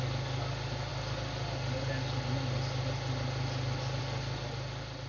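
Mazda MX-5's engine idling, a steady low hum that fades out at the end.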